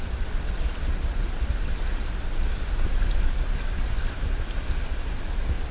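Wind buffeting the microphone in a steady low rumble, over the hiss of a river flowing close by.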